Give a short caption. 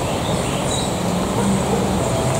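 Outdoor back-yard ambience: a steady low background rumble, with faint, scattered short chirps from small birds.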